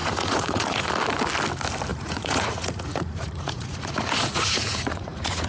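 Yellow paper mailer envelope being torn open and crinkled by hand: dense tearing and rustling over the first couple of seconds, then fewer, scattered crinkles and taps as a cardboard box is pulled out.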